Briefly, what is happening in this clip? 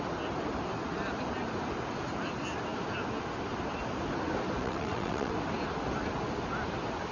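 Ocean surf breaking on a beach with wind on the microphone.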